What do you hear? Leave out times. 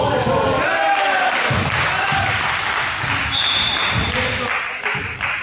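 A basketball bouncing on a hardwood gym floor, with sneaker squeaks, during a game in a large hall.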